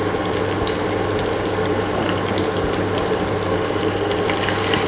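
Masala-coated boiled eggs sizzling steadily in hot oil in a kadhai, an even frying hiss with a faint low hum under it.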